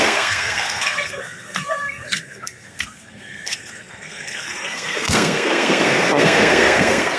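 Folding umbrella being closed: the canopy fabric rustles in swells, with a few light clicks from the frame and one sharp snap about five seconds in as the ribs fold down.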